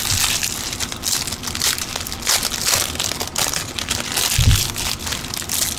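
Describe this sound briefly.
Trading-card pack wrappers being torn open and crinkled, with dense sharp crackles and a few low thumps as boxes and cards are handled.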